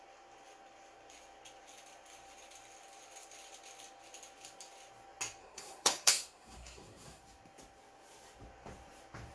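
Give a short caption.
3D-printed plastic bearing spun by hand.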